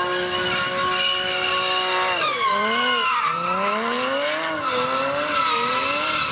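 Porsche Cayman GT4's 3.8-litre flat-six held at high revs through a smoky donut, rear tyres spinning and squealing on the tarmac. About two and a half seconds in, the revs dip and rise several times, then drop off near the end.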